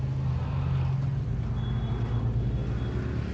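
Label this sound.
vehicle engine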